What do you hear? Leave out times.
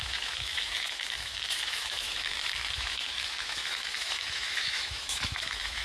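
Bicycle tyres rolling over a dry dirt path: a steady crackling hiss with scattered small clicks, over a low rumble.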